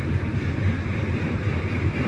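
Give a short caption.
Freight train cars rolling past: a steady rumble of steel wheels on the rails.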